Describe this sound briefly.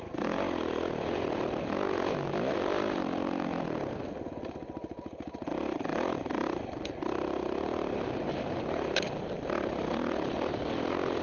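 Dirt bike engine running under load, its pitch rising and falling again and again as the throttle is opened and closed on a rough trail. Clatter from the bike runs underneath, with a few sharp knocks.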